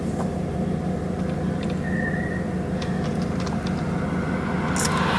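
Steady low rumble of a car's engine and road noise inside the cabin, with a brief faint beep about two seconds in.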